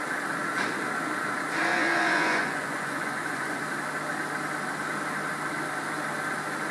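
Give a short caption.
MAHO MH 700 C CNC milling machine running with a steady mechanical hum.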